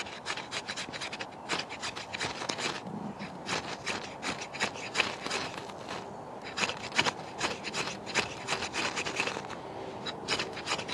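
Back of a steel knife blade scraped again and again down a ferrocerium fire steel to throw sparks into water-soaked fibre tinder: many short, sharp rasping strokes in quick clusters.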